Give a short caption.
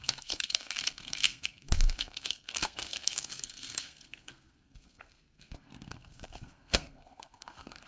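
Crinkling and tearing of plastic wrap and cellophane wrappers being peeled and handled close to the microphone, in spurts with quiet pauses between.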